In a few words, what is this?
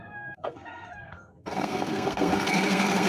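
mixer grinder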